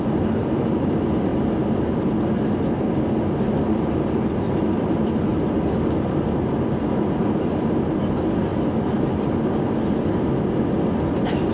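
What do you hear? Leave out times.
Airbus A320 cabin noise during the climb after takeoff: the steady sound of its IAE V2500 turbofan engines at climb thrust and air rushing past the fuselage, heard inside the cabin behind the wing, with a faint steady hum.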